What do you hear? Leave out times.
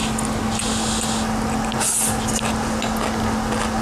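Close-miked eating of chow mein noodles: chewing and mouth sounds with scattered short clicks of chopsticks against a wok, over a steady low hum.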